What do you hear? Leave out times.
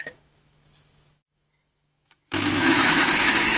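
Electric blender grinding roasted fox nuts (makhana) into powder.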